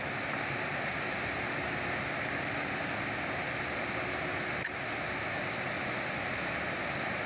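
Steady rushing roar of a waterfall pouring over rock ledges, with one brief sharp click about four and a half seconds in.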